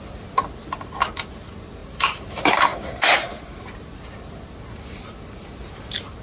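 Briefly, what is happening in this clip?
Sharp plastic clicks and knocks from a handheld Lightway rotating LED torch being handled and its switch pressed.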